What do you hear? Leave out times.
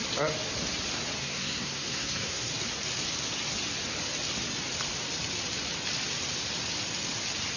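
Steady hiss of water falling down a tunnel ventilation shaft and spattering on the ground below, like heavy rain.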